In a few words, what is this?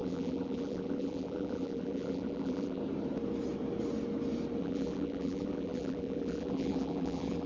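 spray can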